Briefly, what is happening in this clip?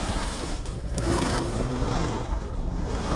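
Skis running down a groomed piste.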